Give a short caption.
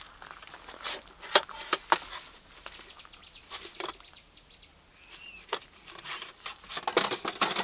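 Camping cookware and utensils being handled: irregular clinks and clatters in bunches, with quieter handling sounds between.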